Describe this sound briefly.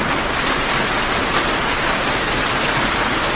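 Steady rain hitting a car, heard from inside the cabin, with many small drop ticks over an even hiss, as the car drives on a wet road.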